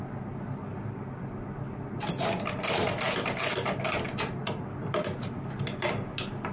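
Usha sewing machine clicking and clattering in a short run of stitches, about two seconds in, followed by a few separate clicks.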